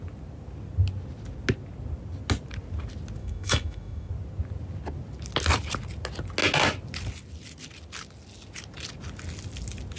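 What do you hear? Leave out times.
Thick slime being stretched, pulled apart and pressed by hand: scattered sticky clicks and short crackling tears.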